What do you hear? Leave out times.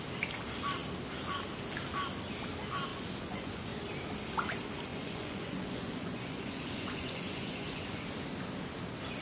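Steady, high-pitched insect chorus.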